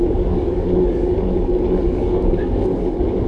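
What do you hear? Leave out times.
Steady rumble of a moving bicycle ride on the microphone, tyre and road noise with a constant low hum, unchanging throughout.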